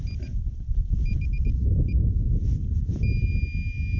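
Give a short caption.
Minelab X-Terra Pro metal detector sounding a steady high beep in repeated stretches.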